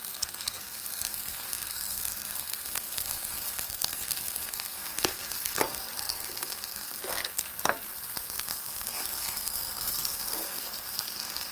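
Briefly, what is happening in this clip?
Charcoal-grilled bone-in pork belly sizzling on a hot serving plate, a steady crackling hiss. A few short clicks and clatters come from tongs and kitchen scissors working the meat.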